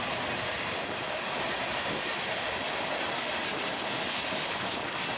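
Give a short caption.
Freight cars of a manifest train rolling past close by on a grade: steady wheel-on-rail noise with a continual clatter of clicks as the trucks cross rail joints.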